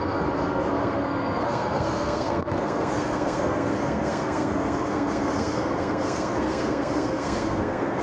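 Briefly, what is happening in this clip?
Cabin sound of a Hong Kong MTR M-Train metro car running between stations: a steady loud rumble of wheels on rail and running gear.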